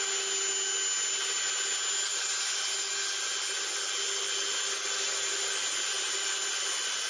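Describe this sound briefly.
Dremel-type rotary multi-tool running steadily at high speed, its small carving bit grinding into wood with an even, unchanging whine.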